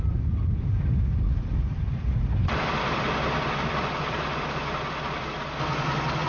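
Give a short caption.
Class 52 'Western' diesel-hydraulic locomotive's twin Maybach diesel engines idling with a steady hum, its tone shifting at several points.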